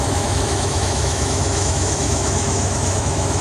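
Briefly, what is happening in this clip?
Covered hopper cars of a Union Pacific freight train rolling past: a steady, loud rumble and clatter of steel wheels on the rails.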